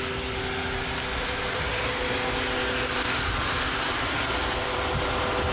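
Steady engine hum of a GMC Terrain SUV idling, with a low rumble underneath and a faint knock about four and a half seconds in.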